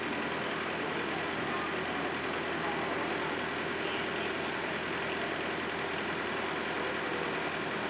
Rue Crescent, Montréal, QC, Canada - Crescent Street
Recording at the corner of Crescent St and Saint-Catherine St. Cars are slowly driving through the intersection with their tires passing through the snow. In the background, there is a parked truck with its engine on and moments of a few distant voices. This street usually hosts many types of restaurants/bars, yet they have been closed for an extended period and therefore there is no one around these areas.